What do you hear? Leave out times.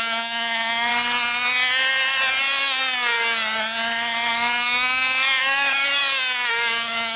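Model airplane's Fox .36X two-stroke glow engine running at high speed in flight, a steady buzz whose pitch rises and falls over and over as the plane flies toward and away from the listener.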